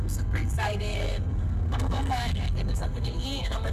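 Loud, steady low rumble of a car on the move, heard inside the cabin, with a woman's voice over it.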